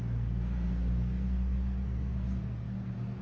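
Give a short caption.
Ferrari 488's twin-turbo V8 idling low and steady as the car creeps forward.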